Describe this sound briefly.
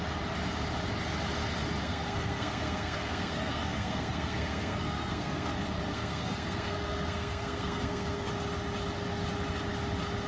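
Claas Avero 240 combine harvester's diesel engine and threshing machinery running steadily, with a held whine through the first part.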